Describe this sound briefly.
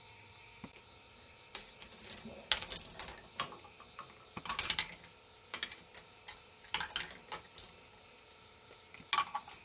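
Plastic balls running through a K'nex ball machine: irregular clicking and clattering as they roll along the plastic tracks, drop and knock against the pieces, sometimes in quick rattling clusters.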